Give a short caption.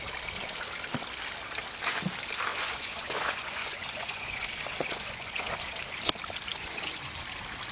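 Garden water feature trickling and splashing steadily.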